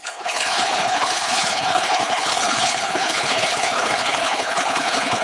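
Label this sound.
small engine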